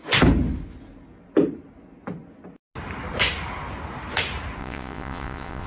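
A golf club striking a ball with a sharp crack that rings briefly in a small room, followed by two lighter knocks. Then, over a steady rushing background, two more sharp club-on-ball strikes about a second apart.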